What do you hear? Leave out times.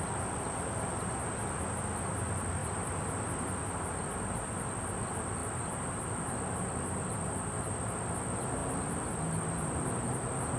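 Insects trilling: one steady, high-pitched, unbroken note.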